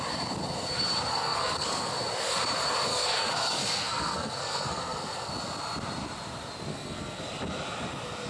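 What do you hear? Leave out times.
Boeing 737-700's CFM56-7B turbofan engines running at taxi power: a steady high whine over a continuous rumble.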